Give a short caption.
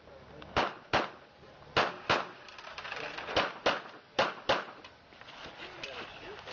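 Pistol shots fired in a rapid course of fire, dozens of them, many in quick pairs, with short breaks while the shooter moves between positions. A brief metallic ring follows a few of the shots.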